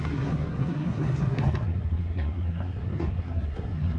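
Passenger train running, a steady low rumble heard from inside the carriage.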